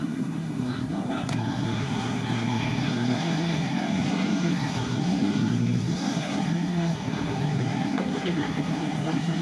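Jeep Wrangler engine revving up and down under load while the stuck vehicle is pulled through deep mud on a tow line.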